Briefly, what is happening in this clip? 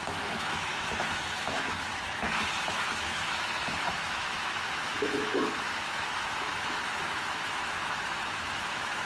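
Chicken pieces sizzling in oil in a wok, with a steady hiss.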